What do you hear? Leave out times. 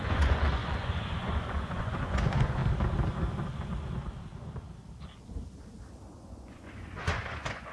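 Thunderstorm with rain.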